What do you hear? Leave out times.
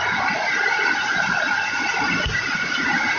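Floodwater rushing down a narrow walled path, a steady, fairly loud noise of churning water.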